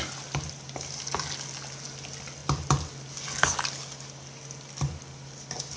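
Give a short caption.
Wooden spoon stirring rice and beans in a steaming aluminium pot, giving irregular knocks and scrapes against the pot, over a steady low hum.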